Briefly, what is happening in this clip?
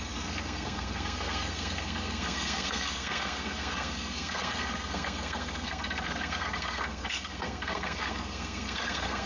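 Diesel engines of heavy earthmoving machinery running steadily.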